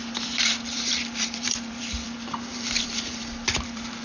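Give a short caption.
1992 Upper Deck baseball cards being flipped through by hand: cardboard cards sliding and snapping against the stack in quick, irregular flicks, over a steady low hum.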